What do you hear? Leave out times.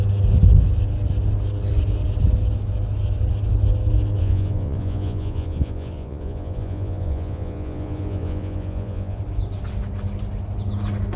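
Cloth rubbing metal polish into the machined face of an original 1976–79 C3 Corvette aluminum wheel, a steady scratchy scrubbing as the polish turns black with lifted oxidation.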